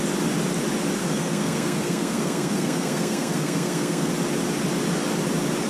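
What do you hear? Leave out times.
Steady hiss of background noise with a faint, even hum and no distinct events: room tone through a GoPro's built-in microphone.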